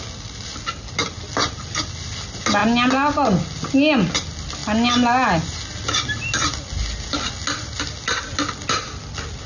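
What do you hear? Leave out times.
Metal spatula scraping and knocking against a stainless pan as rice is stir-fried, over a steady sizzle from the pan on a portable gas stove.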